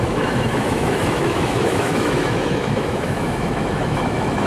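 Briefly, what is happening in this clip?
GO Transit bilevel commuter train pulling into the station. High-pitched squealing tones sound over its running noise as it approaches.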